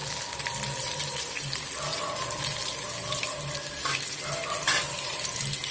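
Masala-coated fish frying in hot oil in a shallow pan, a steady sizzle with fine crackling and a couple of louder pops a little past the middle.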